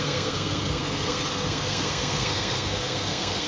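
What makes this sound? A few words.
motor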